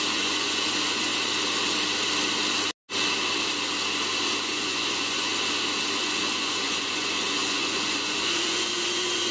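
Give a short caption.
Cafemasy home hot-air coffee roaster running as it roasts a batch of beans, its fan giving a steady whir.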